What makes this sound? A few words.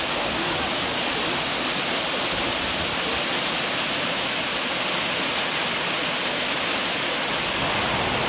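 waterfall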